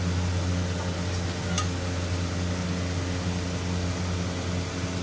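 Steady low mechanical hum, with one faint click about two seconds in.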